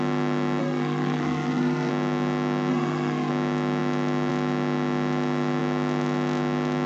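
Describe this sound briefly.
Steady low electrical mains hum with a buzzy row of overtones, unchanging: interference picked up by the recording setup while nothing else is heard.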